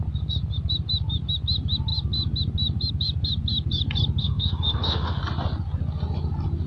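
A small bird calling a fast, even series of short high chirps, about six a second, for several seconds, over a steady low rumble. A louder rustling noise starts near the end.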